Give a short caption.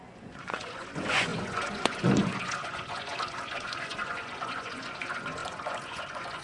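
Water from boiled vermicelli pouring and trickling through a plastic basket strainer into a steel bowl.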